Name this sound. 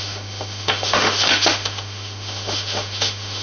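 paper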